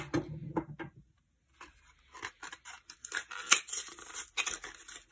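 Plastic-and-card blister package being pulled and torn open by hand to free the key: irregular crinkling, ripping and sharp crackles, with a short lull about a second in and the loudest crack near the middle.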